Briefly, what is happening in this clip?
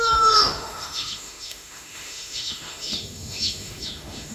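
Low-level outdoor background with a scatter of faint clicks and rustles from a Eurasian jay picking through moss with its bill.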